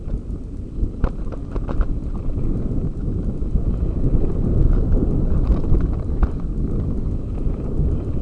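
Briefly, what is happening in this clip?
Wind buffeting a helmet-mounted camera's microphone during a fast mountain-bike descent, a continuous low rumble, with tyres on loose dirt and gravel and scattered clatters as the bike and camera mount jolt over rocks.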